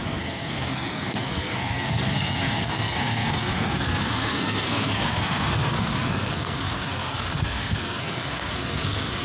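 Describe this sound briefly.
Steady hiss of rain on wet pavement.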